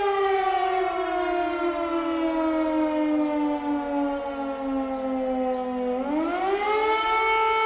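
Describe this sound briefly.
Civil defence air raid siren wailing.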